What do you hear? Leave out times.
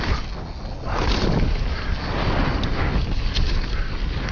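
Yeti SB150 mountain bike riding fast down a dirt singletrack, heard from a camera on the rider. Wind rushes over the camera microphone along with a steady rumble of tyres on dirt. Frequent irregular knocks and rattles come from the bike jolting over bumps and roots.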